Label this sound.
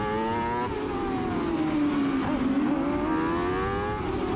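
race car engine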